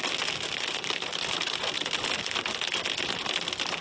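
Small hail and heavy rain pelting a moving car's roof and windscreen: a dense, unbroken rattle of tiny taps over steady tyre and road noise, heard from inside the car.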